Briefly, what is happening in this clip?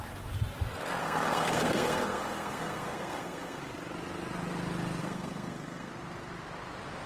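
Street traffic ambience.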